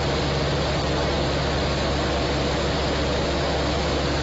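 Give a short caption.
Single-engine propeller airplane's piston engine and propeller heard loud from inside the cockpit, a steady drone with airflow hiss.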